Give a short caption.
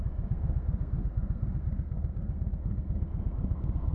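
2016 Harley-Davidson Dyna Switchback's Twin Cam 103 V-twin idling steadily with an even, pulsing beat through its Screaming Eagle Nightstick 2-into-1 exhaust. It is running smoothly with no problems.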